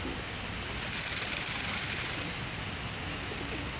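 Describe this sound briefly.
Male Indian peafowl displaying with its train fanned.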